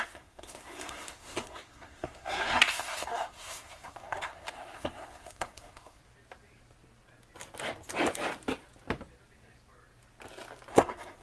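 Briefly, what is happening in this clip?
Cardboard box being handled and opened: intermittent scraping and rustling of cardboard.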